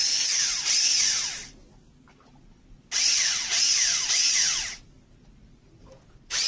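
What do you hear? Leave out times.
Electric fishing reel's motor winding in line.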